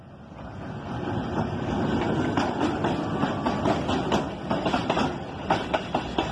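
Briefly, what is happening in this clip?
A diesel locomotive, a DF7G-C, sounds its horn in one blast.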